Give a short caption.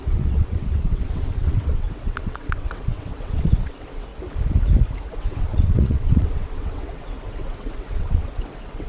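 Wind buffeting the camera microphone in irregular low gusts, over the faint running of a small rocky stream.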